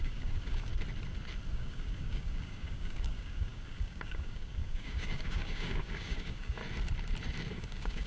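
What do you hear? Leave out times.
Wind buffeting the camera microphone on a Giant Trance full-suspension mountain bike riding fast down a rough dirt trail, with the tyres rumbling over the ground and the bike rattling. Now and then a sharp knock as the bike hits bumps.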